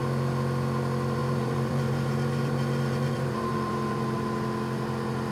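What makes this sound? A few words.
motorcycle engine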